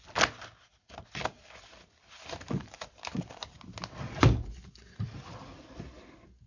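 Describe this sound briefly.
Someone moving about among clutter: irregular crunches, rustles and knocks.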